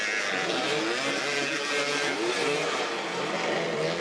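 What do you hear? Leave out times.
Several motoball motorcycles' engines running and revving together, their pitches constantly rising and falling as the riders accelerate and back off around the pitch.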